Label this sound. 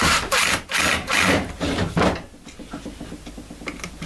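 cordless drill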